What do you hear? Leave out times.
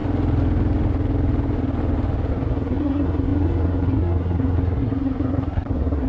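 Adventure motorcycle running under way, with a steady engine note over heavy low rumble.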